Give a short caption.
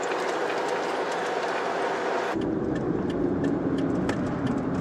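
Steady road and running noise of a moving kei van.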